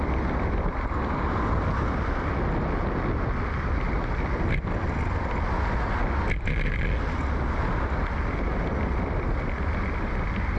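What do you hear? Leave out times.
Riding noise picked up by a bicycle-mounted microphone in a furry windshield: a steady low rumble of wind and road running through the frame, with the hiss of tyres rolling on asphalt.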